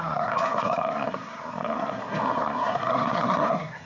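American bison bellowing: two long roars with a short break about one and a half seconds in, the second one fading out just before the end.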